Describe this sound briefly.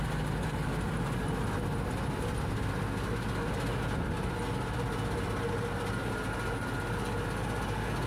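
Massey Ferguson 168 tractor's four-cylinder Perkins diesel engine running steadily.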